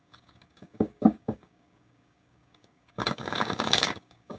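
A deck of tarot cards being handled: a few light taps, then about a second of dense card shuffling.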